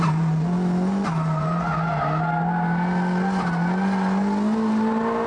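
Nissan Silvia S15 drift car's engine heard from inside the cabin, held at high revs through a drift. The revs dip briefly a few times and climb near the end, with tyres squealing underneath.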